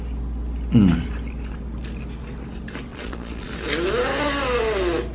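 Corn on the cob being bitten and chewed close to the microphone, with faint scattered mouth clicks. There is a short 'mm' about half a second in, and near the end a longer hummed 'mmm' of enjoyment that rises and falls in pitch. A steady low hum runs underneath.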